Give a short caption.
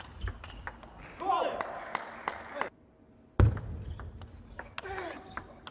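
Table tennis ball clicking back and forth off bats and table in rallies, a string of sharp ticks.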